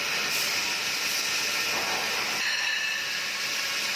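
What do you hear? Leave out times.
Bridgeport CNC machining center cutting metal under flood coolant: a steady mix of spindle and cutting noise with the hiss and splash of coolant spray, carrying a few steady whining tones.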